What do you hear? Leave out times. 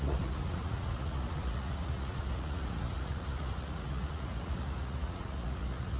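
Steady low rumble of a large ferry under way, with wind hissing over the microphone on its open deck.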